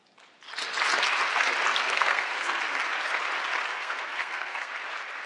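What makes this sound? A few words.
audience applause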